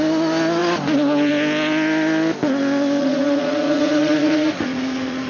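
Rivet Nissan rally car's engine held at high revs as the car drives by on a gravel stage. The note breaks briefly three times, about a second and a half, two and a half and four and a half seconds in, settling a little lower after each break.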